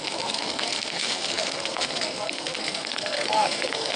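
Bonfire of piled dry branches burning, crackling with frequent sharp pops, with people's voices chattering throughout.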